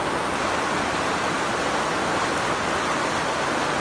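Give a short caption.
Shallow, clear river flowing over a stony bed: a steady rush of running water that holds an even level throughout.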